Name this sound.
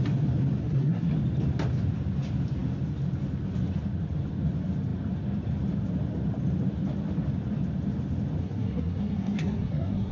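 vehicle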